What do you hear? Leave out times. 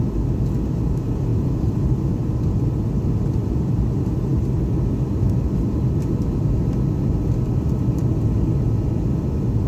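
Steady cabin noise inside a jet airliner on landing approach with flaps extended: a loud, even rumble of the engines and rushing air, with a faint steady high whine above it.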